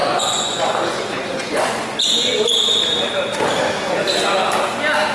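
Badminton rally on a wooden gym court: rackets striking the shuttlecock with sharp hits a second or two apart, and sneakers squeaking briefly on the floor as the players move, all echoing in a large hall.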